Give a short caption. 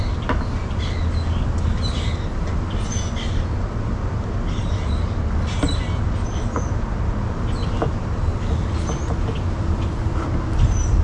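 Plastic zip ties being threaded through drilled holes in a plastic drum lid and pulled tight.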